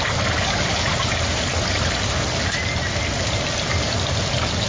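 Whole red tilapia (mojarra roja) and serrano chiles frying in hot oil in a skillet: a steady sizzle with fine crackling.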